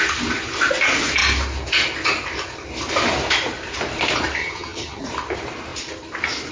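Small dog eating from a ceramic plate: faint, irregular crunching and clicking of chewing and of food and teeth against the plate.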